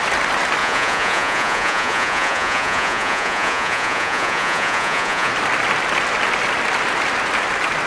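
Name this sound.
river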